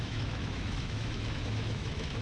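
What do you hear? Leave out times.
Wind buffeting the microphone and water rushing past the hulls of a Nacra 20 catamaran sailing fast downwind under spinnaker: a steady, loud rushing noise with a deep rumble underneath.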